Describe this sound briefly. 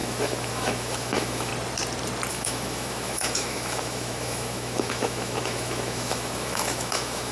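Irregular sharp crunches of a hard, dry rye cracker being bitten and chewed, over a low steady hum.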